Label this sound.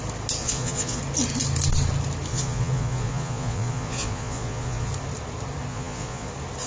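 garlic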